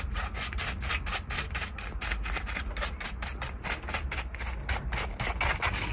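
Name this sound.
brush scrubbing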